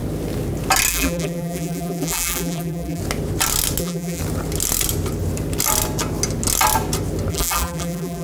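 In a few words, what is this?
ratchet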